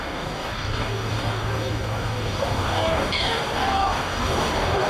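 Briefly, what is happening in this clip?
Distant shouting voices across an outdoor rugby pitch.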